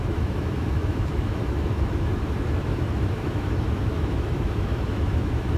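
Steady cabin noise on the flight deck of a Boeing 747-400 in flight on approach: an even low rumble that does not change.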